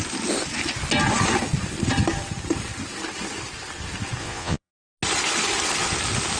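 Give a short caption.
Oil sizzling in a cooking pan.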